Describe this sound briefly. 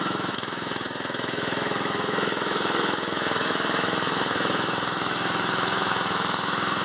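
Murray riding lawn tractor's small engine running steadily under load as it pushes through a mud hole.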